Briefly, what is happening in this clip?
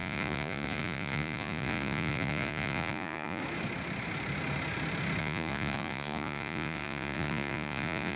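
Diesel engines of Kobelco hydraulic excavators running steadily under load while digging dredged mud and soil.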